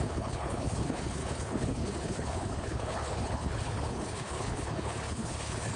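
Steady rush of wind on the microphone with a vehicle running underneath, heard from a vehicle moving along a wet road.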